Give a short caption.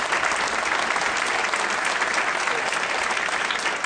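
Audience applause for a school concert band.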